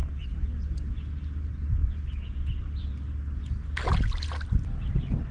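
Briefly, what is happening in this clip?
Steady low rumble with faint bird chirps.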